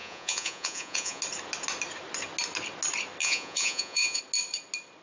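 Metal spoon clinking and scraping against a stainless-steel mixer-grinder jar and a plastic bowl while scooping ice cream into the jar: a quick run of light clinks, several a second, some ringing briefly.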